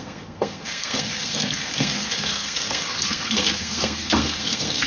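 Kitchen faucet running into a stainless steel sink as a cat's food bowl is rinsed and rubbed clean by hand under the stream. The water comes on about a second in, with a few knocks along the way.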